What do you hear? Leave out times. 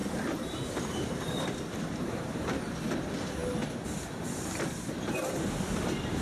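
Metre-gauge train running along the track, heard from on board its coach: a steady clatter of wheels on the rails, with a few brief wheel squeals.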